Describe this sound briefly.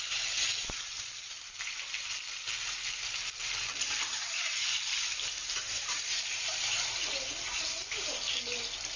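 Peeled hard-boiled eggs frying in hot oil in a steel kadhai: a steady sizzle full of fine crackles.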